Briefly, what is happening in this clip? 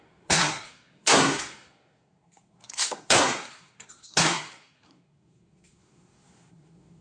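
Gunshots at a shooting range: many sharp, loud shots at irregular intervals, each with a short echo.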